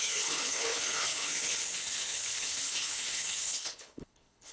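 Angle grinder with a thin cutoff wheel slicing through 16-gauge sheet steel: a loud, steady, high-pitched grinding that stops about four seconds in and briefly winds down.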